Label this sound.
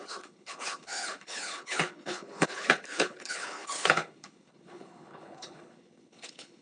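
electric drill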